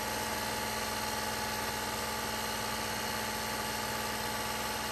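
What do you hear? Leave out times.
Toyota 2GR-FE 3.5 L V6 running steadily, held above idle while the cooling system is bled of air.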